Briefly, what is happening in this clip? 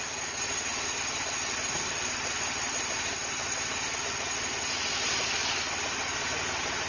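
Engine of a homemade bandsaw mill running steadily while milling sally wattle, with a high hiss over the engine note.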